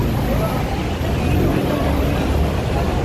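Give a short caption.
Steady low background rumble with faint, indistinct voices.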